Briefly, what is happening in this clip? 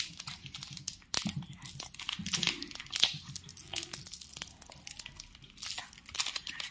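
Shiny plastic wrapper of a chocolate stick being torn open and crinkled by hand: a run of irregular sharp crackles and rips.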